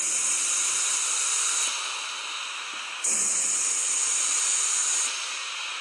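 Rushing hiss of air being blown into a deer's trachea to inflate its lungs, surging louder twice for about two seconds each, the surges about three seconds apart.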